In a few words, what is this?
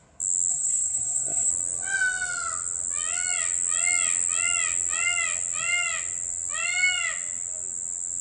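cricket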